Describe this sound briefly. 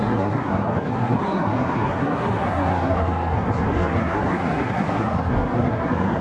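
Steady rumble of an Airbus A330-300's General Electric CF6 jet engines at low thrust as the airliner taxis and turns onto the runway.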